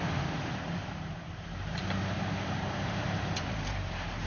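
Jeep Wrangler TJ engine running at low revs as the Jeep crawls over rocks, its pitch wavering slightly, with a few light clicks about two seconds in and again near the end.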